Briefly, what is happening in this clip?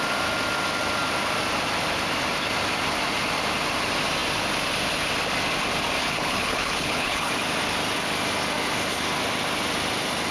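Diesel engine of a heavy-haulage truck running steadily at low revs.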